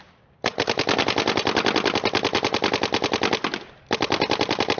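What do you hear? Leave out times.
Paintball marker firing.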